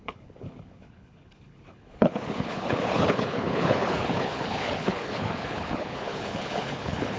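A few sharp knocks of split firewood dropped into a plastic sled. About two and a half seconds in, the loaded plastic sled is yanked into motion and dragged over snow, a steady crackly scraping hiss.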